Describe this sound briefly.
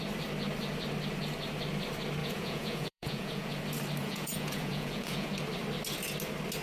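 Hand tools and fittings clicking and tapping against copper refrigerant tubing over a steady low hum.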